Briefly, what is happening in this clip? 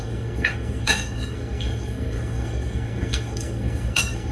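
Metal spoon clinking and scraping against a plate while eating rice, with a few sharp clinks.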